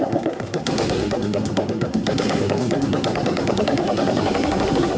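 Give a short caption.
Royal Enfield single-cylinder engine running steadily at idle with its rocker covers removed, so the rocker arms and valve gear clatter in the open. It is being run to pump the fresh engine oil up to the valve gear after an engine flush.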